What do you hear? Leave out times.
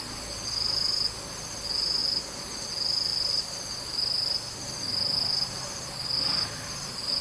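Insects calling.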